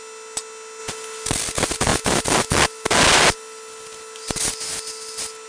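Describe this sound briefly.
Carbon arc air gouging through the weld holding a worn stub shaft in a steel roller end.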